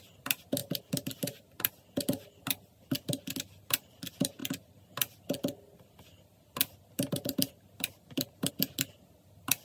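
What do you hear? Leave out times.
Keys of a desktop calculator tapped with long fingernails: irregular runs of sharp plastic clicks with brief pauses, as a column of figures is added up.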